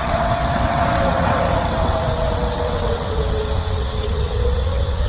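Federal Signal STH-10 outdoor warning siren malfunctioning: its steady tone sags slowly in pitch over a few seconds, then climbs back up near the end.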